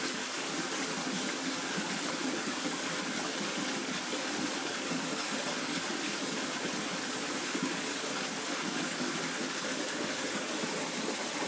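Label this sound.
running water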